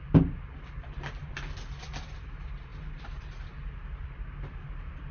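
Handling noise from a shrink-wrapped cardboard trading-card box being lifted and turned over on a tabletop: a sharp knock about half a second in, then a run of light rustles and taps, and another small knock near the end, over a steady low hum.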